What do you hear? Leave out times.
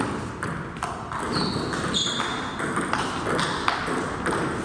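Table tennis rally: a celluloid ball clicking sharply, again and again, off the players' rubber-covered bats and the table, as a short-pips penhold attacker plays against a chopper.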